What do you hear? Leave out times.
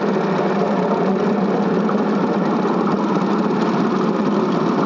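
Film projector running steadily, its motor and rapid shutter clatter giving an even mechanical whir. It is the sound of the old cine film being played back for transfer, not of the train on screen.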